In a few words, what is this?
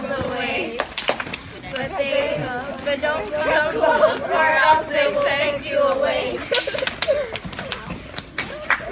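group voices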